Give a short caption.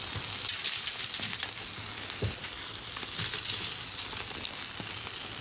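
Steak sizzling steadily on a hot stone grill plate, heard close up as a continuous hiss. Scattered clicks, crackles and a few deeper knocks come from handling and eating close to the microphone.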